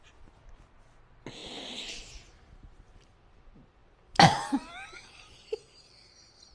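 A woman's breathy huff about one and a half seconds in. Then, about four and a half seconds in, a loud, sudden cough-like outburst that trails off in a falling voiced sound.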